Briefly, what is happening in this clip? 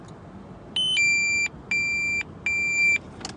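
Car breathalyzer ignition interlock taking a breath sample.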